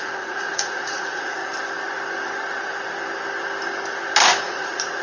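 Small clicks and taps of tweezers and fingers working against a tiny FPV drone's frame as a strap is forced through a narrow gap, with one sharper click about four seconds in, over a faint steady hum.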